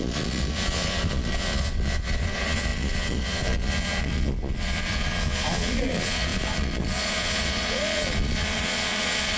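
Nitro-engined radio-controlled model helicopter running steadily, its glow engine and rotors holding a near-constant pitch. A few brief voices sound over it in the middle and near the end.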